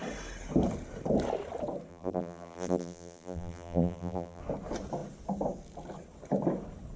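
Small wind-driven waves lapping and slapping against the hull of a fishing boat in uneven short splashes, two or three a second. Wind noise rumbles on the microphone from about halfway through.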